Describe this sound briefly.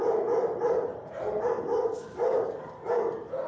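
Shelter dogs barking repeatedly and fast.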